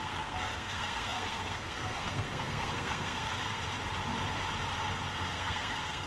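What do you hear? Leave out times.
Steady wind rush over the microphone of a Yamaha MT-03 motorcycle at highway speed, about 130–140 km/h, with engine and road noise underneath.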